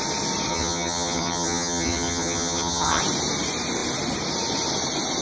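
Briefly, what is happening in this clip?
Cordless stick vacuum cleaner running steadily: a rush of air with a thin high-pitched whine.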